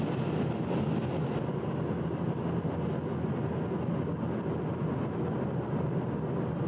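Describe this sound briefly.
Car driving along a road, a steady even rumble of engine and tyre noise.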